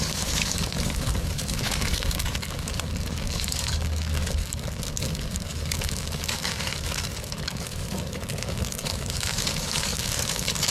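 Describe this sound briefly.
A small campfire crackling and snapping as dry tinder and twigs catch, with the crinkle and crack of dry sticks and plant matter being handled and laid onto the flames.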